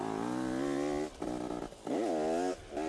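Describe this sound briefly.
2023 KTM 250 SX single-cylinder two-stroke dirt bike engine revving hard through the gears, its pitch climbing and dropping again and again with each shift and throttle chop.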